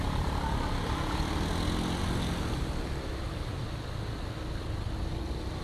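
Motorbike traffic on a wet, flooded road: a steady engine drone with the hiss of tyres through water.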